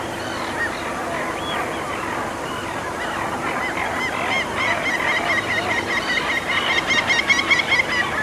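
A chorus of waterbirds calling over one another, with many short rising-and-falling calls. In the middle, a fast, even series of repeated high calls runs for about three seconds and is the loudest part.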